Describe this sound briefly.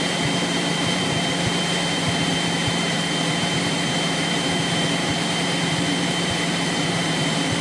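Single-engine propeller airplane's engine and propeller droning steadily, heard from inside the cockpit on short final approach, with a thin, steady high-pitched whine over the drone.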